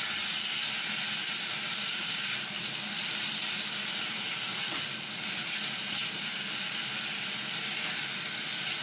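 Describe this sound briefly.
Sliced bratwurst frying with onion and garlic in margarine in a small pot: a steady sizzle.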